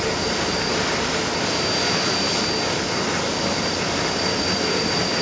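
Steady background hiss with a thin, high continuous whine, like a running fan or machine noise.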